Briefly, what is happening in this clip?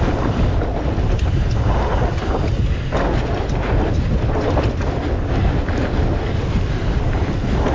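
Wind buffeting the microphone of a mountain bike rider's camera, mixed with the rumble and rattle of the bike's tyres over a dirt trail at speed.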